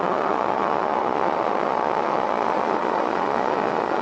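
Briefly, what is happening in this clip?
MTR M-Train electric metro train running at speed through a tunnel, heard from inside the carriage: a loud, steady rumble of wheels on rail and running gear that holds constant throughout.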